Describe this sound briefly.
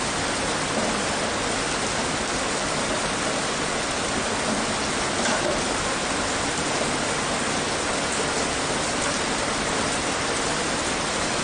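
Steady rain: an even hiss with the odd single drop landing a little louder.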